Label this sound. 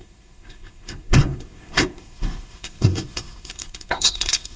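car door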